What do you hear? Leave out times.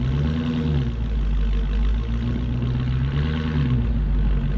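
Car-carrier truck's diesel engine running with a steady low rumble.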